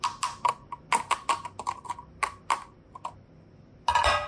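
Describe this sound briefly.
Small plastic toy cases being handled: a run of clicks, snaps and crackles as they are pressed and opened, loudest early on as a burst of dense crackling.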